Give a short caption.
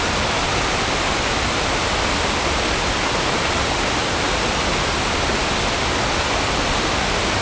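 A small river waterfall rushing steadily: an even, unbroken hiss of falling water.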